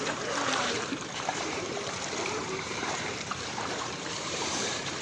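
Knee-deep floodwater sloshing and rushing steadily around legs wading through it.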